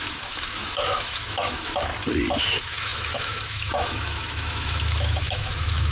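Bacon pieces sizzling in fat in a frying pan while a utensil pokes and scrapes at them to pull apart pieces stuck together, with several sharp clicks of the utensil against the pan.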